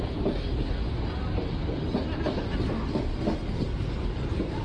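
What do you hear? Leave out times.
Economy-class passenger coaches rolling past close by, their wheels clacking irregularly over the rail joints above a steady rumble.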